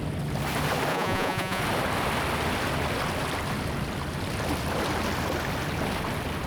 Tamsui River, New Taipei City - high tide
Sound tide, Small pier, Riparian is slowly rising tide, Air conditioning noise
Zoom H2n MS+XY
7 April 2016, 20:56